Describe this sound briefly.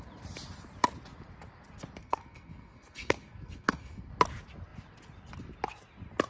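Pickleball rally.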